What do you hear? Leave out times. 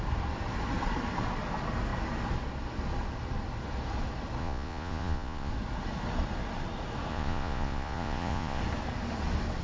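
Road and engine noise heard from inside a car's cabin as it drives slowly through city traffic: a steady low rumble with a hiss.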